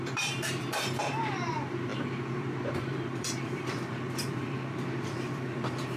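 Cookware and utensils clanking and clinking: a quick cluster of sharp knocks about half a second in, one ringing briefly, then scattered lighter clicks. A steady low hum runs underneath.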